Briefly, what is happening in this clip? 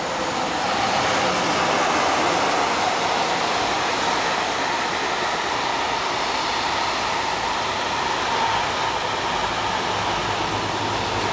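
Container freight train hauled by an EF66 electric locomotive passing at speed.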